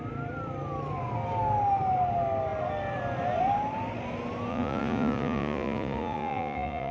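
Siren in a slow wail, climbing in about a second and falling away over about three, twice over, above steady road traffic noise.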